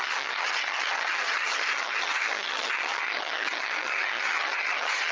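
A room of onlookers applauding, many hands clapping steadily.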